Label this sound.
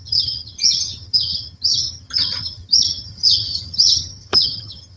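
bird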